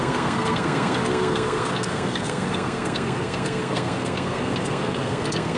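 A car's turn-signal indicator ticking steadily, about two to three clicks a second, over a low steady hum in the car cabin.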